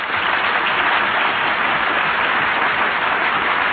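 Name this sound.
applause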